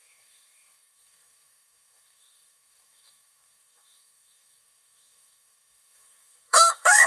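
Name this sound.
rooster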